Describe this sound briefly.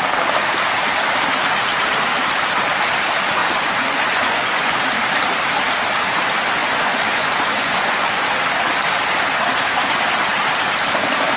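Steady rain falling in woodland, an even hiss with a few louder drops tapping now and then.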